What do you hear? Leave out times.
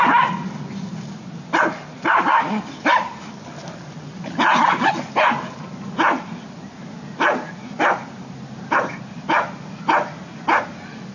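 Dog barking in play.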